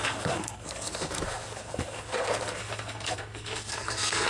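A cardboard mailer box being opened by hand and a paper letter pulled out: irregular rustling, scraping and small clicks of cardboard and paper, over a steady low hum.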